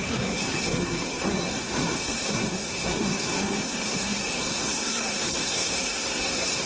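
BR Standard Class 4MT 2-6-4 tank locomotive 80078 moving slowly past at close range, giving off a loud, steady hiss of steam. A thin two-tone warble from the level crossing alarm sounds above it throughout.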